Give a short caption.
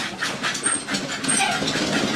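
A dog running on a dog treadmill: an irregular clatter of paws and knocks from the running deck, with the dog panting.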